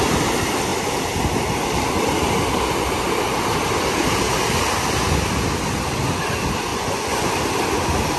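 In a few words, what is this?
ocean waves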